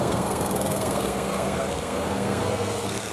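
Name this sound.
combine engine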